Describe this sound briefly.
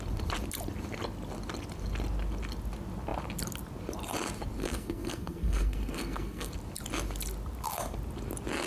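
Close-miked chewing and biting: dolma (stuffed grape leaves) with kefir being eaten, with many short wet smacks and clicks through the whole stretch.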